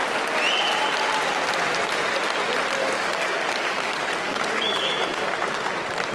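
Audience applauding steadily, with a couple of brief high-pitched calls from the crowd, one about a second in and another about five seconds in.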